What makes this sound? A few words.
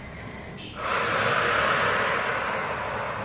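breathing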